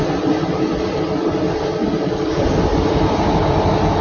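Steady hum with a steady tone from a switched-on MultiPro MMAG 600 G-TY inverter welding machine idling with its cooling fan running. A deeper rumble and a second, higher tone join about three seconds in.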